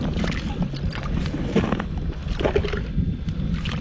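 Water and slush sloshing in an ice-fishing hole as fishing line is pulled up through it by hand, with scattered small clicks and scrapes.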